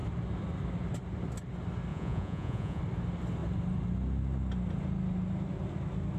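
Cabin sound of a Daihatsu Charade G10: its small three-cylinder engine running at low road speed with street traffic around it. Two light clicks come about a second in.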